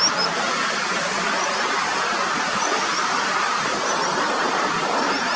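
Small birds calling in quick runs of three to five short, high, falling notes, repeated every second or so, over a steady rush of wind and distant surf.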